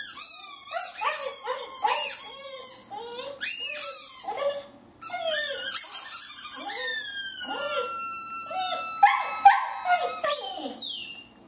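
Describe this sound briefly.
An American bulldog howling at a really loud squeaky ball that is squeezed again and again.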